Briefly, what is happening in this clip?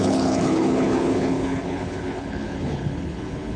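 Racing engines running as vehicles go round the track.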